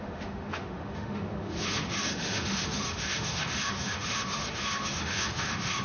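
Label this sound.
scrub brush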